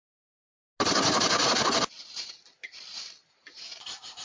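Wood being abraded by hand on a small pen blank: about a second in, a loud second of fast scratchy rubbing strokes, then quieter, on-and-off rubbing.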